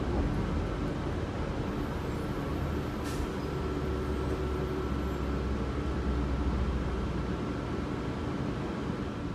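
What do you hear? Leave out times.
Inside a 2006 New Flyer C40LFR transit bus powered by a Cummins Westport ISL-G natural-gas engine, the engine and drivetrain run steadily under road noise.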